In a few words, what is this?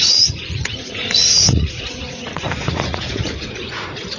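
bird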